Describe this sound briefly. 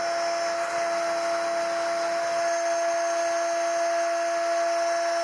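CNC router spindle whining steadily as a small end mill cuts brass plate. Under it is the hiss of a compressed-air minimal-lubrication mist nozzle.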